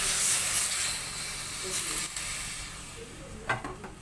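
Water poured into a hot steel kadai of frying crab masala: a loud sizzle and hiss of steam that dies away over about three seconds. A short knock comes near the end.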